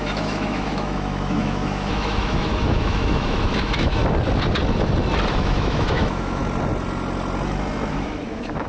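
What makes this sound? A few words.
backhoe loader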